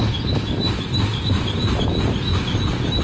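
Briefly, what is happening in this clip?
Freight train of tank cars rolling past: a steady rumble and clatter of steel wheels on the rails.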